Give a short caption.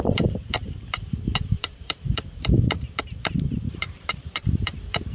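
Large knife blade chopping and notching a thin wooden stick.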